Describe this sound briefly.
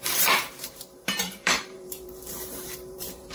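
Chef's knife knocking on a plastic cutting board as an onion is trimmed, peeled and sliced: irregular sharp taps of the blade hitting the board.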